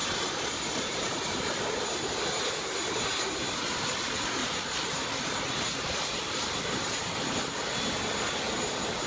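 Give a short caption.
The twin turboprop engines of an ATR 72 running on the ground.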